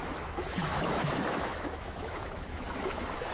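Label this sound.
water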